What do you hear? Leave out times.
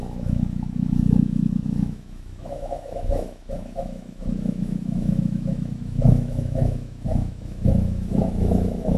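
A low, rough growling rumble that swells and fades in long waves, with short lulls between them.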